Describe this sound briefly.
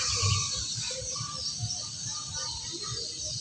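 Rural outdoor ambience: a steady high insect drone with scattered bird chirps, over irregular soft low thumps.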